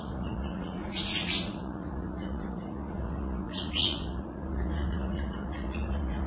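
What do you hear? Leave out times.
Marinated beef tikka pieces sizzling quietly as they sear in a frying pan, with a few short spurts of crackling, over a steady low hum.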